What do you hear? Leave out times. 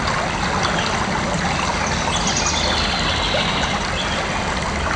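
Small birds chirping over a low steady hiss.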